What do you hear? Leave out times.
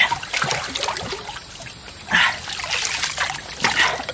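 Hands splashing and sloshing in shallow muddy water while groping for fish, in several irregular bursts with water trickling in between.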